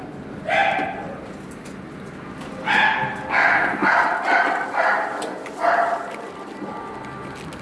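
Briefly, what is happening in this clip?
A dog barking in bouts of several quick barks, with short pauses between the bouts.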